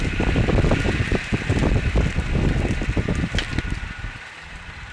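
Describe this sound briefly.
Off-road SUV engine revving up and down again and again as it crawls along a rough trail.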